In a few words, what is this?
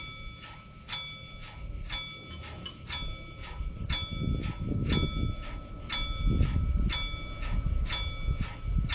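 crossing bell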